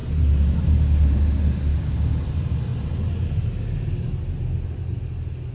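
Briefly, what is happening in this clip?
WashWorld Razor touch-free car wash machinery starting its cycle, heard from inside the car.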